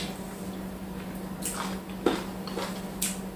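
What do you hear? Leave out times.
Close-up eating sounds of a person eating by hand: wet lip smacks, chewing and finger licking. They come as a series of short, sharp smacks.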